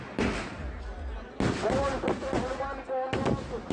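Firecrackers packed into a burning Ravana effigy going off in a string of sharp bangs at uneven intervals, some in quick pairs.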